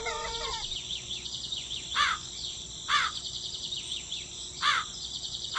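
A bed of birds chirping steadily, with a crow cawing four times, each caw short and harsh. A pitched, wavering call, likely the tail of a rooster's crow, ends in the first second.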